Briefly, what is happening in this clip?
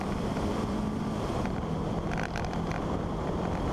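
A 1987 Porsche 944's 2.5-litre naturally aspirated four-cylinder engine runs hard at racing speed, heard onboard. Its note steps up and down with gear changes, under steady wind and road noise on the microphone.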